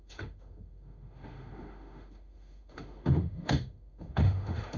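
Wooden drawer on newly replaced metal ball-bearing drawer slides being worked back into its cabinet: a light click near the start, a soft sliding sound, then three knocks as the drawer is pushed in and shut, from about three seconds in.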